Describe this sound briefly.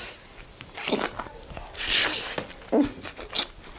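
A person chewing and crunching food close to a clip-on microphone. There are scattered small mouth clicks and crackles.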